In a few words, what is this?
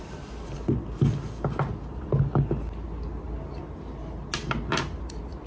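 laptop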